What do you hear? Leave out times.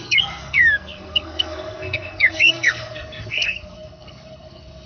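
Pelanduk semak babblers calling in a busy chorus.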